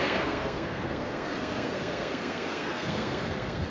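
Surf breaking and washing up on a sandy beach, a steady rushing noise, with some wind on the microphone.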